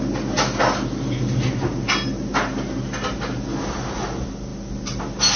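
A dog's paws and claws knocking and scraping against a door and wooden decking as it jumps up: scattered sharp knocks, with the loudest clatter near the end.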